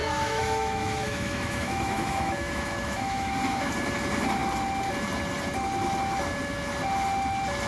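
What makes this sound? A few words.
level crossing alarm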